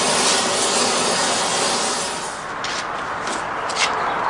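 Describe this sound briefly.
Oxy-fuel torch flame hissing steadily as it heats a steel bar for a bend.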